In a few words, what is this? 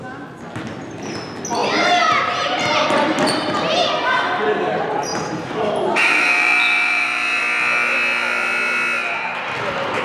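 buzzer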